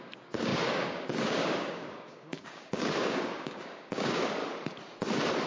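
Firework cake (battery) firing a steady run of shots, about one a second. Each shot is a sharp launch crack followed about half a second later by a loud bang with a long, fading hiss.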